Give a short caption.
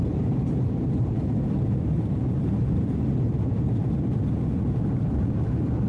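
Airbus A330-200 turbofan engines in reverse thrust during the landing rollout, heard from inside the cabin.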